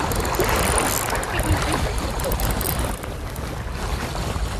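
Seawater sloshing and splashing at the rocks' edge while a Shimano Stella C3000MHG spinning reel is wound in, bringing a hooked rockfish to shore.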